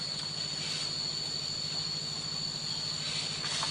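Steady high-pitched drone of insects, with a steady low mechanical hum beneath it and a few faint clicks near the end.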